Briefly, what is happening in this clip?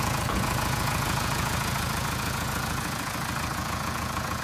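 Mitsubishi Canter truck engine idling steadily with an even low pulse. There is a faint click.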